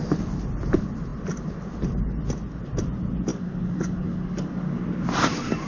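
Daiwa Crest LT4000-C spinning reel cranked steadily through a lure retrieve, faint ticks about twice a second, over a steady low rumble. A brief rush of noise comes near the end.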